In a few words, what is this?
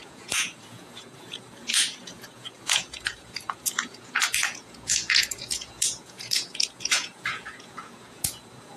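plastic packaging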